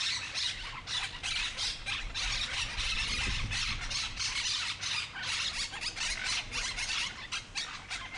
Calle Lavadero, Humanes de Madrid, Madrid, España - Grupo de Cotorras Argentinas [Myiopsitta monachus]
Grupo de cotorrillas cotorreando un rato! Pasé cerca y escuché a un grupo de aves muy escandalosas ellas... resultaron ser Cotorras Argentinas [Myiopsitta monachus]. Las grabé en su rato de charla.